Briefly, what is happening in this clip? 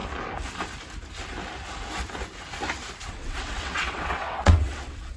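A soapy sponge squeezed and kneaded by hand in a basin of thick foam: faint wet squishing and the crackle of foam bubbles.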